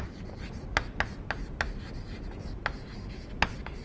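Chalk writing on a chalkboard: short, sharp taps and scratches of the chalk stick as letters are formed, about seven irregularly spaced ticks, faint overall.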